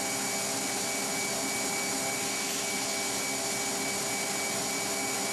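Mazak FH-580/40 horizontal machining center's spindle running free at 12,000 RPM, its top speed, with no cut being made. A steady whine of several fixed tones over a broad hiss, unchanging in pitch.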